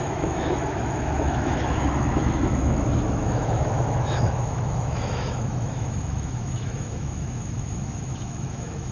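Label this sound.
car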